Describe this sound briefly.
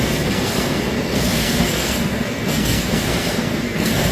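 Freight train of tank wagons rolling past: a steady rumble of steel wheels on the rails, with regular clicks as the wheelsets go by.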